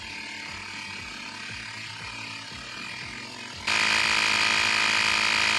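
Handheld electric tire inflator's compressor running as it pumps up a tire nearing its set pressure. About three and a half seconds in it gets much louder and higher, then cuts off abruptly at the very end.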